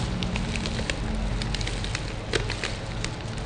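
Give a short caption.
Crinkling and crackling of a Hershey's chocolate bar's paper-and-foil wrapper as gloved hands unwrap it and break the bar.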